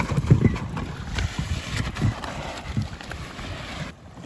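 A large Coleman wheeled plastic cooler being dragged over coral rubble and sand, its wheels and hollow body knocking and scraping unevenly. It turns quieter near the end.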